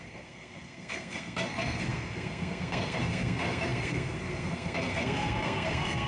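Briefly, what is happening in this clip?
Nishitetsu electric train running close by through the station, its wheels clacking over the rail joints.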